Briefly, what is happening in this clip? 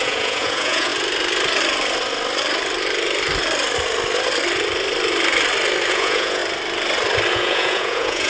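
Wild Badger 40-volt cordless hedge trimmer running, its reciprocating blades cutting Leyland cypress branches.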